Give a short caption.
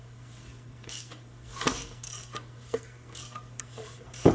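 Irregular metal clicks and clinks of a hand wrench turning the 2.4 L Ecotec's crankshaft by its bolt, with the new timing chain running over the sprockets.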